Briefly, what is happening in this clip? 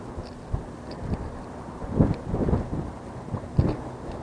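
Wind gusting on the camera microphone in irregular rumbling bursts, with faint scattered clicks from handling the fish grippers and tackle.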